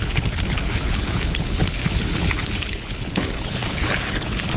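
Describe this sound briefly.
Mountain bike riding fast down a dirt forest singletrack: knobby tyres rolling and the bike rattling, with short knocks over bumps and a steady low rumble of wind on the microphone.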